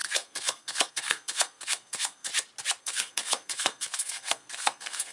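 A deck of cards being shuffled by hand: a quick, regular run of card slaps and clicks, about five a second.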